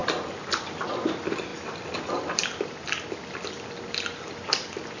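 Close-miked chewing of a mouthful of rice and tender meat: wet mouth smacks and small clicks, coming irregularly several times a second.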